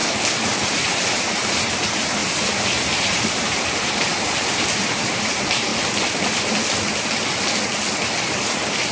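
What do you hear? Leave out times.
Steady rain falling on a wet concrete yard and puddles, an even hiss of drops.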